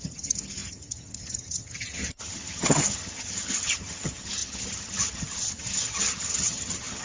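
Rustling and scrunching of nylon as a sleeping bag is stuffed into a stuff sack, in repeated short pushes. It starts after a cut about two seconds in; before that there are only faint small handling clicks.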